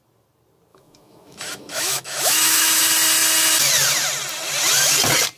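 Power drill boring a hole through a plastic jar lid with a twist bit. A couple of short bursts come about a second in. Then the motor spins up and runs steadily for about three seconds, its whine falling in pitch before it stops suddenly near the end.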